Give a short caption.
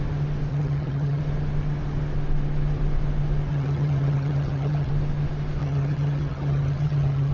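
Tour boat's motor running steadily underway, a low, even drone.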